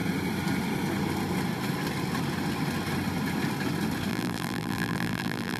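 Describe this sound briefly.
Kubota DC70 combine harvester's diesel engine running steadily while it cuts rice, a low even hum with the machine's threshing clatter.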